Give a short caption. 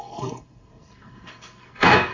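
A sip of coffee drawn from a ceramic mug.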